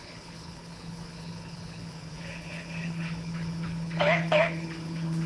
綠屋民宿, Nantou County - Frogs chirping
Frogs chirping, at the Hostel
Zoom H2n MS+XY
Nantou County, Taiwan, April 2015